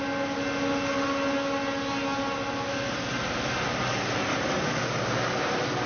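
EMD GP38-2 diesel locomotives passing close by at a grade crossing. The horn's steady chord sounds until about two and a half seconds in, then gives way to a loud rumble of diesel engines and wheels on rail as the engines go past.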